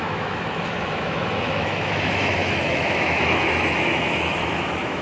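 Steady low engine rumble with a hiss over it, swelling slightly a couple of seconds in and easing near the end.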